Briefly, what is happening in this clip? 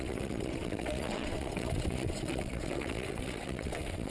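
Downhill mountain bike descending a dirt trail fast, heard from a helmet-mounted camera: tyres rumbling over the ground and the bike rattling, with scattered sharp knocks from bumps.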